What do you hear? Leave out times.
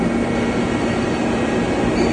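1995 Mazak SQT15MS CNC lathe running with its spindle turning in manual mode at a few hundred RPM: a steady, even hum with one constant low tone. It runs nice and quiet and smooth, with no bearing noise, a sign of a spindle in good order.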